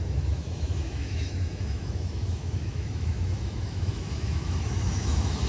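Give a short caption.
Double-stack container freight train rolling past at close range: a steady rumble of wheels on rail.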